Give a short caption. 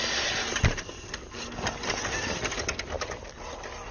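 Toy-grade RC truck's small electric motor and gearbox whining as it drives, with its tyres crunching over dirt, pine needles and dry leaves.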